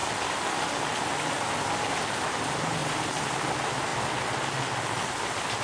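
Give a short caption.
Heavy tropical rain pouring steadily onto a flooded street.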